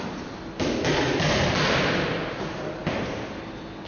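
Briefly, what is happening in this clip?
Boxing gloves hitting focus mitts in fast combinations.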